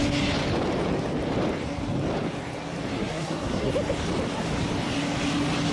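A small jet's turbine engines running, a steady loud drone with a constant tone over a broad rush of engine noise.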